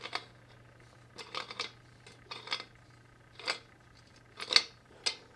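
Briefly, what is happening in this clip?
Channel-lock pliers clicking and scraping, metal on metal, on the upper bearing retaining nut of a Federal Signal Model 2 siren's motor shaft as the nut is turned off.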